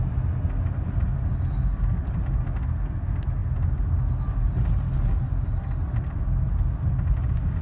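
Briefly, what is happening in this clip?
Steady low tyre and engine rumble heard from inside a car's cabin as it drives slowly over rough, milled asphalt, with a few faint clicks.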